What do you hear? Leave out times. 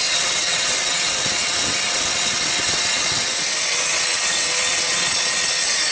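After a few short scrapes, an angle grinder with an abrasive disc starts up suddenly and grinds a rusty steel knife blade with a steady, harsh noise.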